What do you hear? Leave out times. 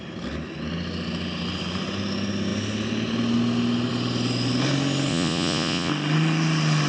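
International super farm pulling tractor's diesel engine at full throttle, pulling a sled.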